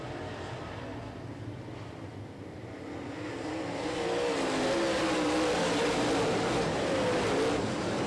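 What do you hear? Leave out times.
Pack of dirt super late model race cars with V8 engines running at racing speed.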